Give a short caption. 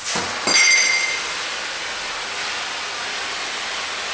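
Oxyacetylene cutting torch hissing steadily as its oxygen jet cuts through a steel bar.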